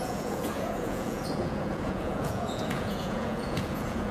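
Indoor basketball play: a ball bouncing and sneakers squeaking on the court, with short sharp knocks and brief high squeaks over the steady noise of a busy gym hall.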